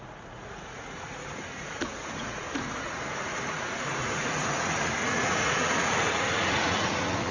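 A car pulls away across a level crossing and passes close by, its engine and tyre noise building to a peak near the end. About one and a half seconds in come two sharp thumps, under a second apart, as its front and rear wheels go over the rails.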